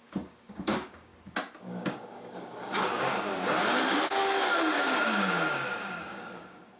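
A few knocks as the blender jug is set on its base, then the Vitamix blender's motor starts about two and a half seconds in and runs at full speed, blending a hot coffee latte. Its pitch rises, then falls as it winds down and stops near the end.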